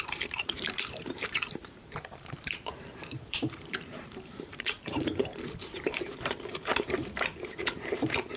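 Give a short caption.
Close-miked chewing: wet, smacking mouth sounds and bites of meatballs in gravy and green beans, with short clicks of a fork on the food.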